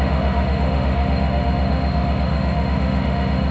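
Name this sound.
diesel locomotive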